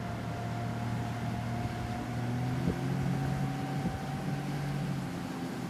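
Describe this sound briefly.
Boat motor running steadily over the water: a low hum with a thin whine that slowly rises in pitch, over a wash of water and wind noise.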